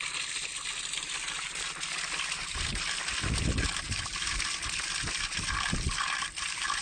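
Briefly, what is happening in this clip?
Spring water pouring from a pipe in a stone wall and splashing onto wet rocks: a steady splashing rush, with a few brief low thumps.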